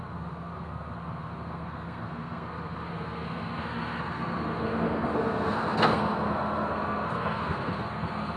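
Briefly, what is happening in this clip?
Excavation machinery on a construction site, running steadily with a low engine drone.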